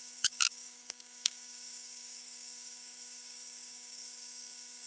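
Cheap diode laser engraver running a small fill pass to sinter powdered sugar: a steady, high-pitched whine with a hum under it, with a few light clicks in the first second and a half.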